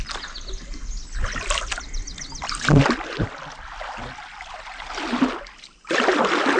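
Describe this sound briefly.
Kayak paddling on calm water: a double-bladed paddle dipping in.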